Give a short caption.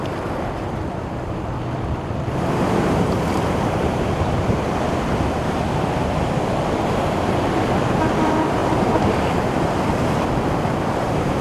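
Rough waves and surf churning through an ocean inlet, with wind buffeting the microphone.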